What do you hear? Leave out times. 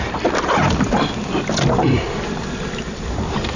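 Irregular knocks and bumps against a small boat's hull as people shift about in it and one climbs over the side into shallow water.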